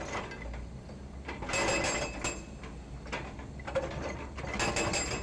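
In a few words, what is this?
hydraulic breaker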